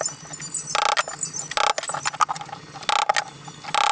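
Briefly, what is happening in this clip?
A hammer striking a steel punch held on a leather strap.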